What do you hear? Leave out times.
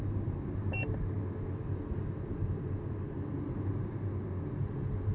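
Steady rush of airflow around an LS4 glider's cockpit and canopy in gliding flight, with no engine.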